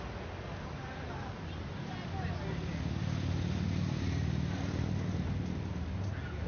尼加拉瓜公園, Luzhou Dist., New Taipei City - in the Park
in the Park, Children and Old people, Traffic Sound
Rode NT4+Zoom H4n
New Taipei City, Taiwan, March 2012